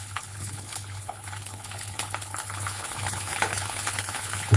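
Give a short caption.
Sabudana (sago) papads deep-frying in hot oil in a kadhai.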